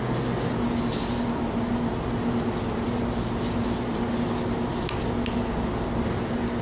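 Soft handling and knife-cutting sounds: a kitchen knife slicing through a cornstarch-dusted strawberry rice cake on a marble board, with two light clicks a little past halfway, over a low steady hum.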